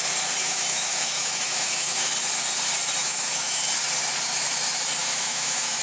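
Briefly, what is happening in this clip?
Wood-Mizer LT40 band sawmill running, its engine humming steadily while the band blade saws through a Douglas fir piling as the head travels along the log.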